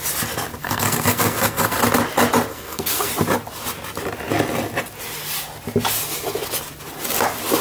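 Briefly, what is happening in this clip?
Scissors blade cutting and scraping along packing tape on a cardboard box, a run of irregular scratches and rasps as the box is worked open.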